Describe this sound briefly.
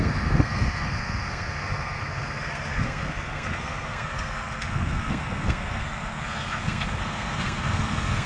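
John Deere 9620RX quad-track tractor's diesel engine running under load as it pulls a Horsch Joker disc harrow through the soil, growing louder as it comes nearer.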